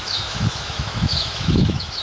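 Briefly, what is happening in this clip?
Rapid high chirping of birds over a steady outdoor background, with a few low gusts of wind buffeting the microphone.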